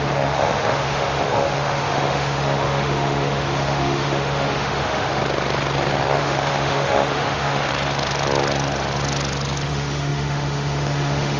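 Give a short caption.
Medevac helicopter's turbine engine and rotors running steadily on the ground at flight idle, a whine over a deep rotor hum.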